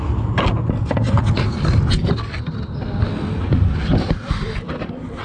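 Irregular sharp clicks, knocks and scrapes of plastic air-intake parts being handled and fitted in the engine bay, over a low rumble in the first half.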